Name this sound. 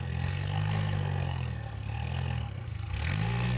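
engine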